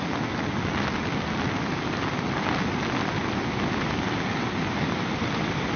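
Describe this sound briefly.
Heavy ocean surf: large waves breaking and rolling in as whitewash, a steady rushing noise with no letup.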